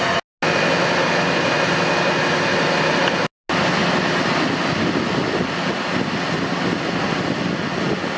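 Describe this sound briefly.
A Mercedes-Benz fire engine's diesel engine running steadily at a standstill.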